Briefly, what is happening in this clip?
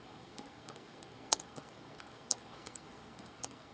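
Computer keyboard keys being typed.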